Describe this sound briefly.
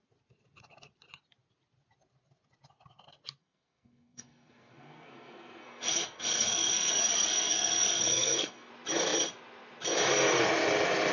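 Toyan miniature V8 model engine being started.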